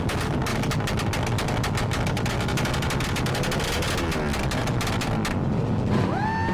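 Motorcycle engine revved hard through a loud open exhaust, a rapid crackling rattle that cuts off a little over four and a half seconds in. Near the end a pitched horn-like tone rises, holds and drops.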